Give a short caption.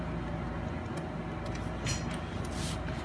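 Scattered small clicks and taps of a precision screwdriver working the pentalobe bottom-case screws of a MacBook Pro, a few at irregular intervals, over a steady low background hum.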